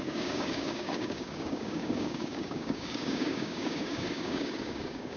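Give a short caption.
Wind rushing over the microphone during a downhill ski run.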